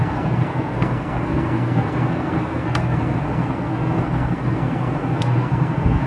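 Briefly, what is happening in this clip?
Steady low hum of background noise, with a few faint scattered clicks from a small screwdriver backing out the screws of a laptop's bottom panel.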